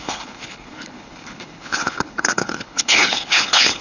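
Pages of a paperback comic book being handled and turned: a few faint clicks at first, then papery rustling and scraping for about the last two seconds.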